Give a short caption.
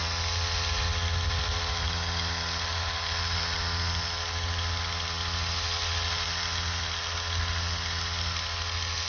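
A small motor running steadily with a droning hum.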